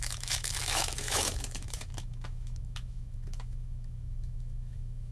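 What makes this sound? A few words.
card pack wrapper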